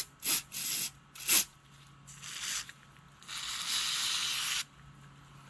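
Aerosol carburetor cleaner sprayed into a small-engine carburetor: several short squirts, then one steady spray lasting over a second about halfway through.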